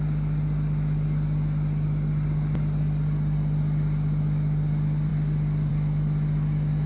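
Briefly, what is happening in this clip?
Steady electric hum of an aquarium pump, one constant low tone with fainter overtones, unchanging throughout.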